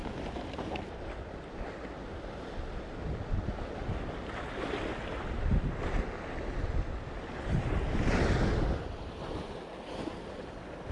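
Strong wind buffeting the microphone in gusts that swell several times, over the rush of sea waves.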